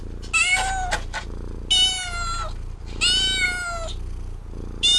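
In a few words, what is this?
cat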